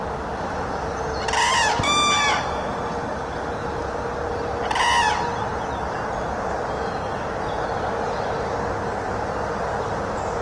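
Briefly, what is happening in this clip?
Common cranes calling.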